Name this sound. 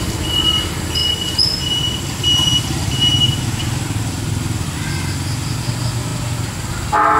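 bell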